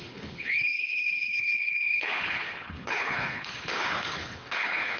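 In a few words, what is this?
whistle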